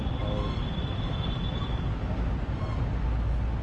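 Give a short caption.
Road traffic noise in a stopped jam.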